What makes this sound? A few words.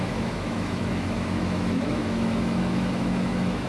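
machine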